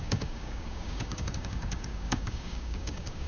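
Computer keyboard being typed on, faint, irregularly spaced keystrokes as a word is entered.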